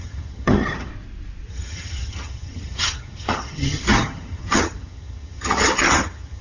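Dishes and utensils being handled on a wooden chopping board: a series of short knocks and scrapes, the loudest near the end.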